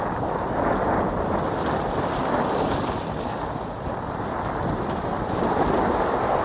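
Wind buffeting the microphone of a camera carried by a skier moving downhill, with the rush rising and falling. A brief, brighter hiss comes about two to three seconds in.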